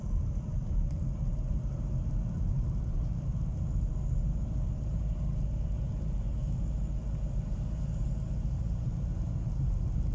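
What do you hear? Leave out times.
Car engine and tyre rumble heard from inside the cabin while driving slowly along a paved road, steady throughout.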